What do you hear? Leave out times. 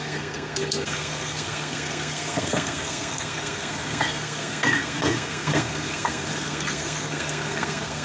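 Scattered metallic clinks and taps of steel valve-train parts being handled on a six-cylinder diesel cylinder head.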